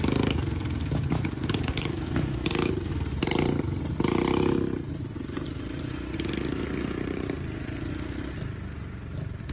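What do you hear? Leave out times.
Off-road vehicle engine running steadily while driving a rough dirt trail.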